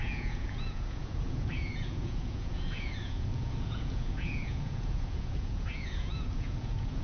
Beselich, Niedertiefenbach - sheep and owl, night ambience with plane drone
an owl (strix aluco, female) joins the sheep. unfortunately a plane is crossing.
(Sony PCM D50, Primo EM172)
Germany